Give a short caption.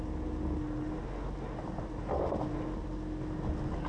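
A 2015 Jeep Grand Cherokee crawling up a rough dirt trail: steady engine and tyre noise with a constant hum. Occasional knocks and thumps come as it jolts over the uneven ground.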